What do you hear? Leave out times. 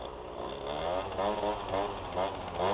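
Tuned two-stroke Yamaha Jog scooter engine from the rider's seat, running low at slow speed.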